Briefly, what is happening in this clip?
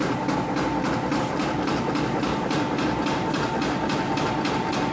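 Yamato Bando Taro soba noodle machine switching on and running.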